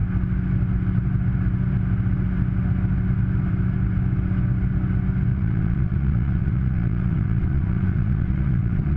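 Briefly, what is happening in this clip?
Front-loading washing machine drum spinning fast on its spin cycle, heard from inside the drum: a steady, loud drone with a constant low hum that does not change.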